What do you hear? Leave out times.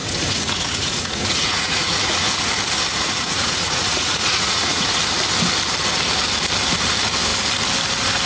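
Chicken breast pieces sizzling in hot oil in a frying pan.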